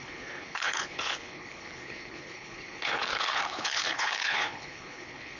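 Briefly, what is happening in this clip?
Small hard plastic Lego pieces rattling and clicking against each other and the tabletop as they are handled, in short clattering clusters.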